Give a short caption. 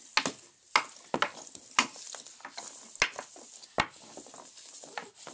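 Hockey stick blade stickhandling a red 4 oz fly puck on a shooting pad.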